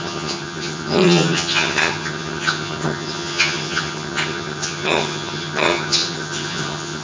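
A metal fork clinking and scraping against a plate, several sharp clinks spaced about a second apart. A short falling vocal hum, the loudest sound, comes about a second in.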